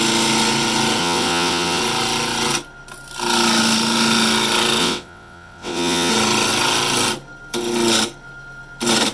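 A turning tool cutting a spinning wood blank on a wood lathe, in five passes of scraping with a steady tone running through each, the last two short, near the end. A faint steady whine from the lathe carries on between the passes.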